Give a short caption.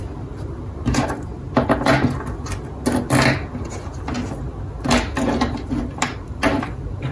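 Irregular clicks and knocks of small metal bracelet links and a leather watch strap being handled on a cutting mat.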